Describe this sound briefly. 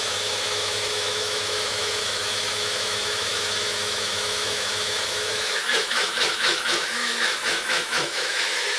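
Ninja personal blender running, chopping spinach and cucumber with only a little water into a thick green drink. The motor runs steadily.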